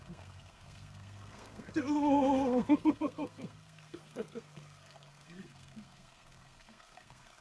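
A man laughs about two seconds in: a held, wavering note that breaks into a quick run of fading ha-ha-ha's. A stream trickles steadily underneath.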